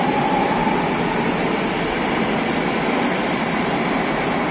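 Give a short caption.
Madrid Metro Line 12 electric train pulling out of an underground station.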